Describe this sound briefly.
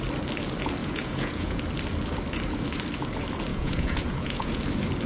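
Heavy rain falling steadily, many close drops ticking sharply over an even hiss of rainfall.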